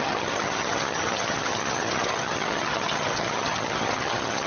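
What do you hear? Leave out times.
Steady heavy rain, with sharp individual drop ticks now and then.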